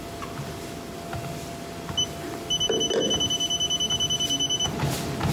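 Treadmill control panel beeping as the speed is raised: one short beep, then a fast unbroken string of beeps for about two seconds, with a thump near the start of the string. Near the end, running footfalls start on the belt.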